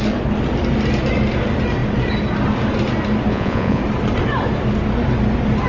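Wire shopping cart rolling, its wheels rumbling and the metal basket rattling steadily, with scattered small clicks.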